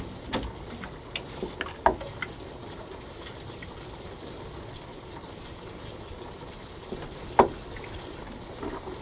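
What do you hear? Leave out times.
Steady bubbling, rushing noise of steam condensing in a 2-inch acrylic pipe, with condensate-induced water hammer suppressed by 1% air.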